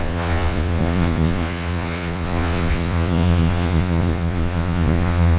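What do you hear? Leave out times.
Steady rushing wind buffeting the microphone, loud and even throughout, heaviest at the bottom.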